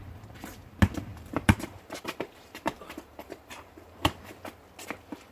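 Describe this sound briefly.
A basketball bouncing on an asphalt driveway during one-on-one play. There are about a dozen sharp, unevenly spaced knocks.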